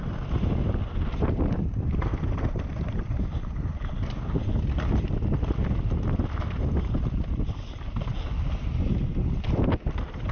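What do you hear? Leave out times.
Wind buffeting the microphone as a mountain bike rides fast downhill on a dirt and gravel trail, with the tyres rolling over the loose surface and short knocks and rattles from the bike over bumps.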